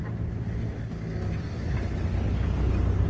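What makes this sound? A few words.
excavator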